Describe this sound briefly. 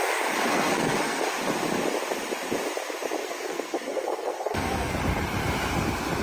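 Ocean shore break.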